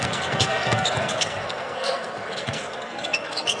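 Basketball being dribbled on a hardwood court, with short high sneaker squeaks, over a steady arena crowd murmur.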